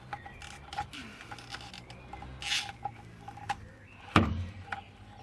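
A socket wrench working on the cylinder-head nuts of a Suzuki RG500 engine: scattered metal clicks and clinks, a short scraping rasp about two and a half seconds in, and one sharp knock, the loudest sound, about three-quarters of the way through.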